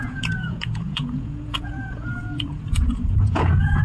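An animal's drawn-out calls, three of them, each held for about half a second, with scattered light clicks and taps.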